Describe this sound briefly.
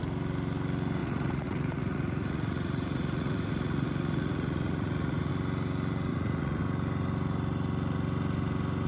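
Single-cylinder four-stroke lawnmower engine, run with sand mixed into its crankcase oil. It catches on a pull of the rope wound round the bare flywheel, rises to speed and runs steadily.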